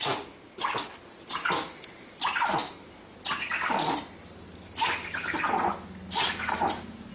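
A small dog making a quick series of short, breathy vocal noises, about one or two a second, each sharp and over in a fraction of a second.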